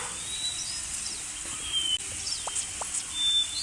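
Outdoor nature ambience: a steady high hiss with scattered faint bird chirps and tweets and a few soft clicks, after the tail of a falling animal cry at the very start.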